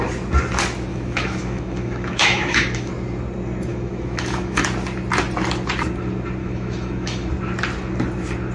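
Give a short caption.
Scattered light clicks and taps of frozen blueberries being dropped by hand onto silicone lick mats on a stone countertop, with some handling of the plastic berry bag, over a faint steady low hum.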